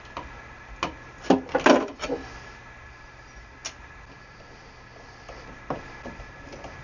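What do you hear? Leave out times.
Screwdriver backing out the screws of a metal wall-switch cover plate and the plate being worked off an old double toggle switch: scattered small clicks, scrapes and knocks.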